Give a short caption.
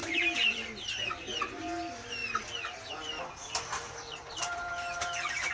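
Chickens clucking, with many short high chirps throughout and a louder flurry of calls late on.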